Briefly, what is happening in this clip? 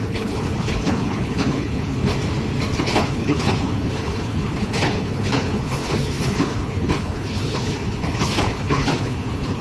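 Train of passenger coaches rolling slowly out of the station behind a diesel locomotive. The wheels clack irregularly over rail joints and points above a steady low rumble.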